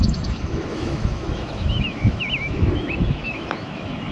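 Birds singing and chirping: a quick trill at the start, then a few warbling calls, over a low rumble. About three-quarters through comes a single sharp click, a putter striking a golf ball for an eagle putt.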